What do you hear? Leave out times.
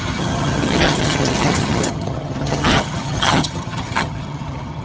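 Street traffic running steadily, with several sudden bangs as car and van wheels drop into a deep pothole and strike its edge, the kind of hit that knocks a car's wheel alignment out.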